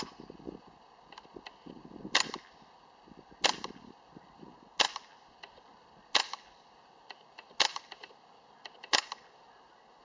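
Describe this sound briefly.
G&G Combat Machine M4 gas blowback airsoft rifle firing single shots, each a sharp crack of gas release and bolt cycling.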